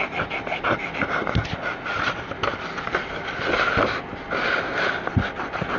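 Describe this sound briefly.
Oil pastel scribbling on paper in quick back-and-forth strokes, a dense scratchy rasp with brief pauses and a few sharp taps.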